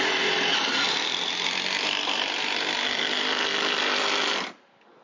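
A power drill running steadily, then stopping abruptly about four seconds in.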